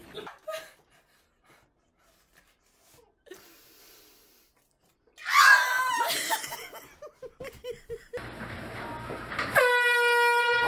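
Clips from home fail videos: about five and a half seconds in, a person shrieks and laughs; near the end, a loud steady horn blast sounds for about a second and cuts off suddenly.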